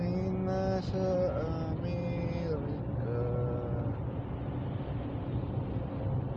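Steady road and engine rumble inside a car cruising on a freeway. A voice sounds over roughly the first half, without clear words.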